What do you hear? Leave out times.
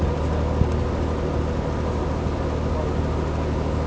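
Narrowboat engine running steadily at cruising speed, a constant low hum.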